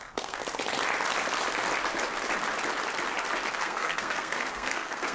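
Audience applauding. The clapping breaks out suddenly about half a second in and carries on steadily.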